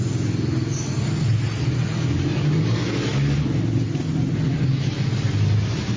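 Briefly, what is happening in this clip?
Steady low rumble of a running engine.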